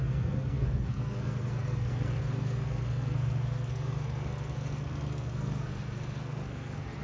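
Steady low machine hum with a few held low tones, growing slightly quieter in the second half.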